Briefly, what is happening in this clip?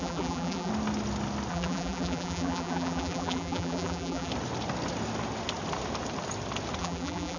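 Freezing rain pattering faintly, a steady run of fine ticks on icy surfaces.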